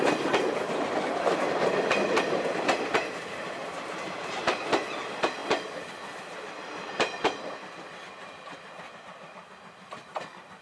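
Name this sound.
steam train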